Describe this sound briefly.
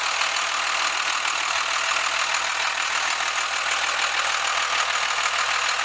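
1994 Blue Bird TC2000 school bus's diesel engine idling steadily, heard close up at the open engine compartment.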